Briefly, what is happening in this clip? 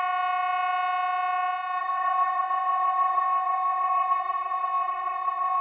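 Hesa Fredrik civil-defence warning horns sounding one steady, unbroken tone with a rich stack of overtones, starting abruptly and holding for about half a minute: the continuous 'Faran över' all-clear signal that closes the quarterly test.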